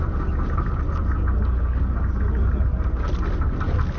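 Steady low rumble of a sportfishing boat's engine running, mixed with sea and deck noise, with a few faint clicks.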